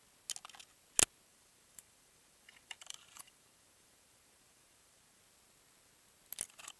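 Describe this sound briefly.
Scattered sharp clicks, snaps and knocks of a climber's gloved hands and gear against dry acacia branches and twigs, heard close up, coming in short clusters.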